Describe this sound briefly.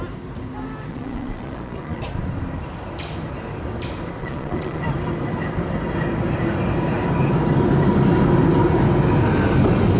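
Illuminated Blackpool tram running along the track close by.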